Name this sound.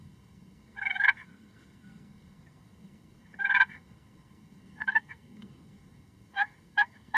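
turkey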